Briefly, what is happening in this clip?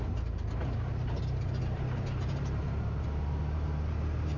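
Side-by-side UTV engine running steadily under way, a low drone heard from the open cab.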